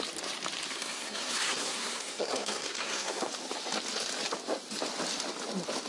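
Fiberglass insulation batts being handled and shoved into place under a floor: rustling and crinkling with small knocks and scuffs, louder for a moment about one and a half seconds in.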